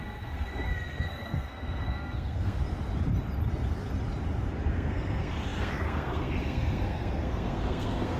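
A steady low rumble of road traffic with wind on the microphone. A thin high whine stops about two seconds in, and a hiss swells and fades around five to six seconds in.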